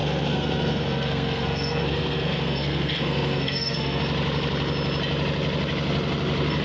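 Heavy vehicle's engine idling steadily with a deep, even hum.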